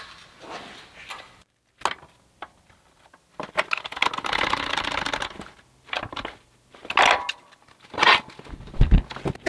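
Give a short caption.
Steel flat bar being handled on a wooden workbench: scattered clanks and knocks, with stretches of scraping and sliding in between.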